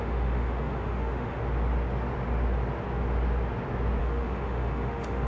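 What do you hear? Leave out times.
A fork clinking against a salad plate several times.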